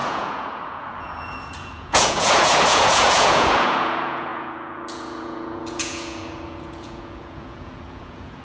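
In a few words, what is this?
pistol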